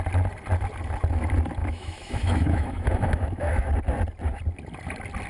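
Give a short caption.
Scuba diver's breathing through a regulator, recorded underwater.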